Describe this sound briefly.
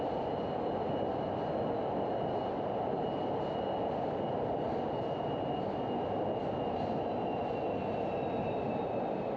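Cát Linh–Hà Đông metro train running between stations, heard from inside the car.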